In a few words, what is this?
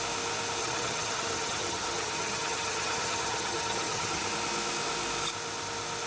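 belt grinder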